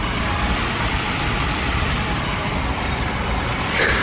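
Steady store background noise with a low rumble, starting abruptly as the scene cuts in, with no distinct events.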